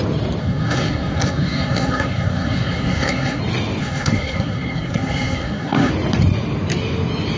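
A shot from a traditional bow: a sharp bowstring snap about six seconds in, the loudest sound, with a short low thump after it. A few lighter clicks come before it as arrows are nocked and bows handled.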